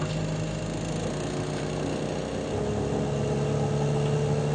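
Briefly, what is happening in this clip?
LG portable air conditioner running on fan speed 1: a steady mechanical hum with motor tones and a rattling 'dal-dal-dal' judder.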